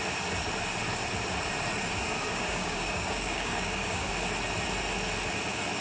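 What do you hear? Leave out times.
Countertop blender motor running steadily at speed, puréeing boiled dried red chilies in their cooking liquid.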